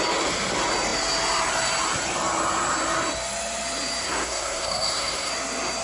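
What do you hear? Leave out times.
Queen Made corded handheld stick vacuum cleaner running at full suction, with a steady motor whine over a rush of air that swells and dips as its floor nozzle is pushed back and forth over a shaggy carpet, sucking up scraps of paper.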